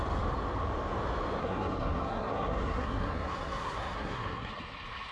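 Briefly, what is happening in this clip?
An Indian Railways train of blue passenger coaches passing close by at speed.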